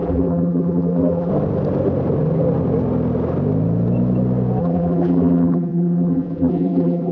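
A nearby motor vehicle's engine accelerating, its pitch climbing, dropping back about three and a half seconds in and climbing again, in steps typical of gear changes, over a steady low road rumble.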